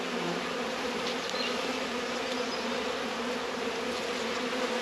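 Honeybees buzzing over an open hive and a brood frame held above it: a steady, even hum, not the roar of a queenless colony.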